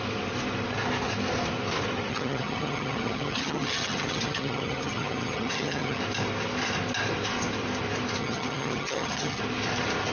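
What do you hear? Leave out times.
Split logs knocking against each other and the firebox walls as they are stacked into a wood-fired boiler. Scattered wooden knocks.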